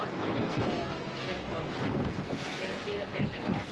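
Wind buffeting the microphone and sea water splashing against the hull of a small open boat running through choppy water, with faint voices in the background.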